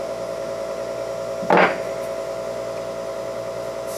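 Steady electrical buzz from the Admiral 329's vacuum-tube amplifier through its loudspeaker, with no audio signal coming through. Two sharp clicks cut across it, one at the start and a louder one just under two seconds in.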